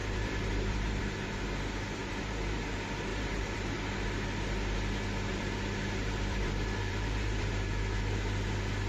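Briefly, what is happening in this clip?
Steady drone of electric fans moving air, a low hum under an even hiss with a faint high steady whine.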